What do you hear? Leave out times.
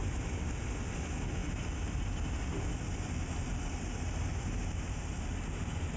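Heald Model 576 gap bed internal grinder running: a steady, unchanging mechanical noise.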